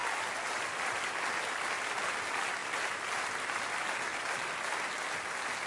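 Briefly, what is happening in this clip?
Concert audience applauding steadily, with scattered shouts and whistles through the clapping.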